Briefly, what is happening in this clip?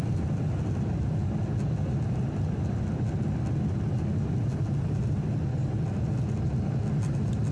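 Cabin noise of a Boeing 747 at takeoff thrust, heard from a window seat over the wing: a deep, steady engine roar.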